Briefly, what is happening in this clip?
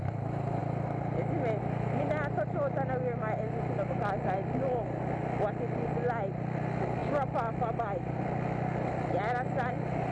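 Motorcycle engine running under way.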